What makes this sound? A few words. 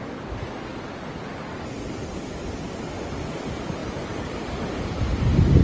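ocean waves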